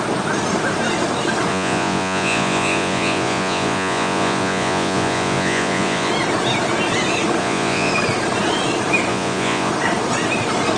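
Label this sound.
waterfall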